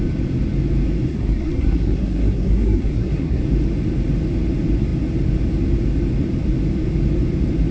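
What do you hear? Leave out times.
Steady low rumble of jet engines and airflow heard inside the passenger cabin of a Boeing 737-800 airliner on approach, with a faint high whine.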